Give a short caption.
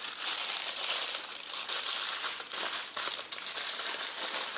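Aluminium foil and a clear plastic bag crinkling as hands fold the foil over and press it flat: an uneven, continuous crinkle broken by sharp crackles.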